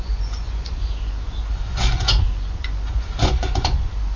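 Marking knife scoring the wood along a square, cutting a knife wall to mark a clean cut line: a couple of brief scratching strokes, about two seconds in and again a second and a half later.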